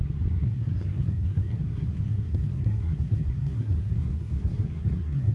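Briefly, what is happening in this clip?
Cabin noise of a Boeing 787-8 Dreamliner on its takeoff roll, heard inside the cabin: a deep, steady rumble of engines and runway.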